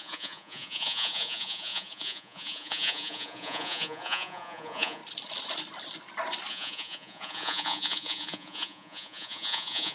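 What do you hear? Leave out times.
Aluminium foil crinkling and crackling as it is folded and creased by hand, in stretches with brief pauses.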